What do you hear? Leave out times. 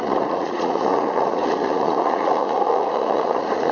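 Skateboard wheels rolling over rough asphalt, with sharp clacks of the board striking the ground during tricks.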